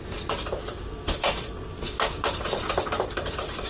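Paintbrush working paint in a plastic watercolour palette, mixing a diluted orange. It gives a handful of faint, irregular light clicks and taps.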